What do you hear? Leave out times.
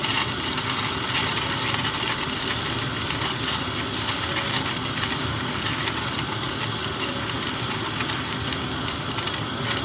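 Water simmering in a stainless steel pot: a steady soft bubbling hiss.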